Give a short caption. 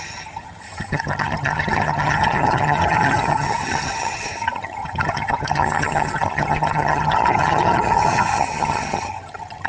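Scuba diver breathing through a regulator, heard underwater.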